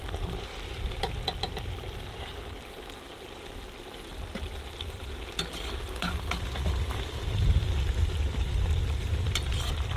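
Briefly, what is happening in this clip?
A metal ladle scraping and clinking against a cast-iron kazan and a metal serving tray as stewed lamb ribs and potatoes are scooped out. Scattered sharp clinks, some in quick runs, sound over a steady low rumble.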